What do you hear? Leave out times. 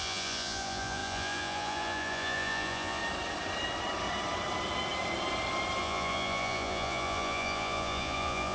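McDonnell Douglas MD-900 Explorer helicopter's twin Pratt & Whitney PW207E turboshaft engines spooling up on the ground.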